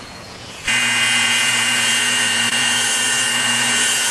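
Table saw running steadily, heard from about a second in, while a timber is fed across the blade to cut the kerfs of a saddle notch; it makes a steady motor hum with a high whine over it.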